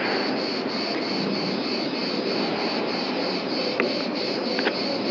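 Insects singing in a high, evenly pulsing chorus, about three pulses a second, over a steady background hiss.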